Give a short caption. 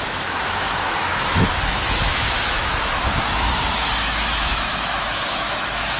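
Car tyres hissing on a wet road as traffic passes.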